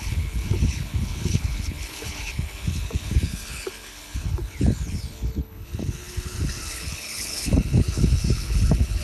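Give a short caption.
Motorized equine dental float running with a steady, slightly wavering whine as it files a sedated horse's molars, the rasp grinding against the teeth in dense, irregular strokes.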